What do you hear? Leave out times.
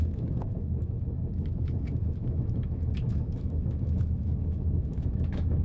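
JR West 485 series electric limited-express train running, heard from the driver's cab: a steady low rumble of the motors and wheels on the rails. Several sharp clicks stand out as the wheels cross rail joints and points.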